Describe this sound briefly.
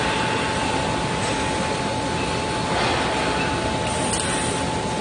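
Steady background noise of a welding shop's ventilation and machinery.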